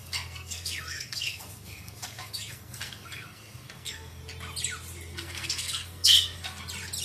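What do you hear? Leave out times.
A colony of budgerigars chattering.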